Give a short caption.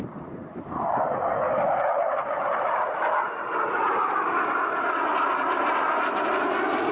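F/A-18F Super Hornet's twin General Electric F414 turbofan engines as the jet passes low and climbs overhead.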